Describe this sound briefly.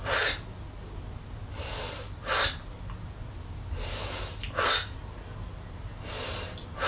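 A woman doing rhythmic belly-pumping breathwork.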